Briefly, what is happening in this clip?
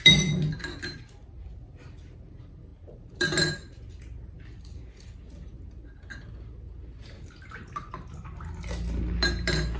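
Metal spoons clinking against glass serving bowls, a few separate ringing clinks.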